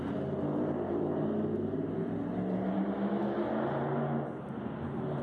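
A motor vehicle's engine passing close by on the street, its steady note swelling and then dropping away about four and a half seconds in.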